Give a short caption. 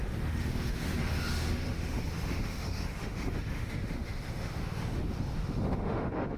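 Wind buffeting the microphone.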